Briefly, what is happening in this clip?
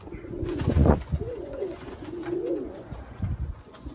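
Trakya makaracısı domestic pigeons cooing over and over, several birds calling in overlapping rising-and-falling coos. A few low thumps stand out.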